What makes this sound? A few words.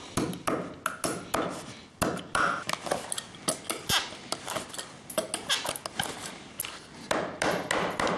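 hammer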